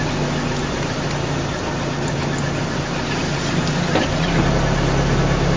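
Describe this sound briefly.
A motor vehicle's engine idling steadily.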